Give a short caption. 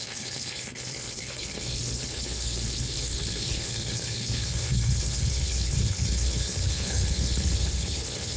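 Miniature Holzapfel live-steam roller running along: a fast, steady buzzing whir from its little steam engine over a constant hiss. The pitch wavers gently up and down as the engine's speed changes.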